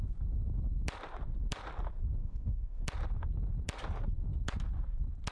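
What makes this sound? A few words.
pistol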